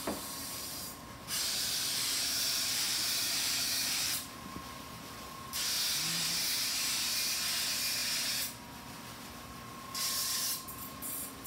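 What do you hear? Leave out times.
A motor-driven sharpening wheel runs with a steady hum while a kitchen knife blade is pressed against it in repeated passes.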